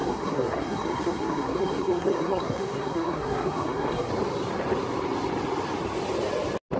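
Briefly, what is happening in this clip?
Kobelco SK200-10 hydraulic excavator's diesel engine running steadily under load as it works, loading soil into a dump truck.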